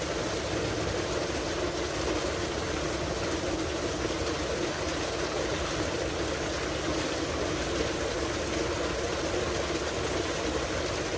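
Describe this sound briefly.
Tubewell water gushing from its outlet pipe and splashing into a concrete tank, a steady rush with a constant pump drone underneath.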